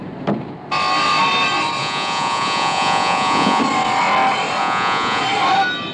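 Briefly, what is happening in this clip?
Portable electric circular saw working timber.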